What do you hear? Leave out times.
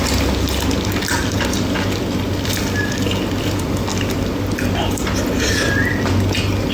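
Wet, sticky squelches and clicks of plastic-gloved hands tearing apart sauce-soaked braised meat.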